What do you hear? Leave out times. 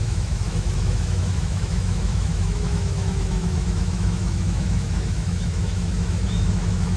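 Powerboat engines running at low speed under a steady rush of falling water from a waterfall, with a deep continuous rumble.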